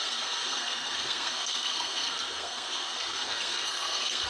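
Sea water washing and lapping against shoreline rocks, a steady hiss with no single splash standing out.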